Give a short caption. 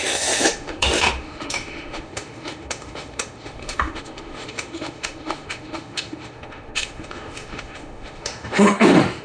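Close-miked eating: chopsticks and a spoon clinking against bowls, with chewing and many small mouth clicks and smacks.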